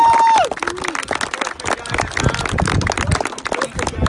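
A long high-pitched shout of "yeah" that breaks off about half a second in, then a small group of people clapping in a loose, uneven patter.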